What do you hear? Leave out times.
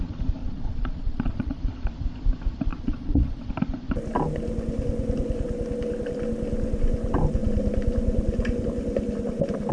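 Underwater harbour sound picked up by the camera.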